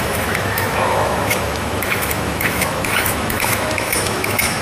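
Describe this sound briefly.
Metal spatula scraping and tapping inside a porcelain basin, a quiet run of irregular clicks and scrapes as wet copper sulfate crystals are scooped out onto filter paper.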